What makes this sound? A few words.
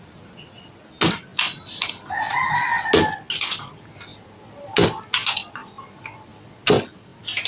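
desoldering pump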